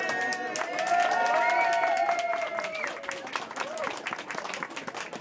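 A small crowd applauding, with a few voices holding a long cheer through the first half. The clapping thins out toward the end.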